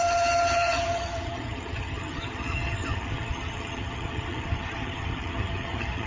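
Indian Railways electric locomotive sounding one long, steady horn note that cuts off about a second in, followed by the low rumble of the approaching train.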